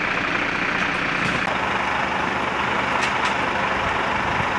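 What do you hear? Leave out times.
Fire engine's diesel engine running steadily, with a few short clicks and knocks over it.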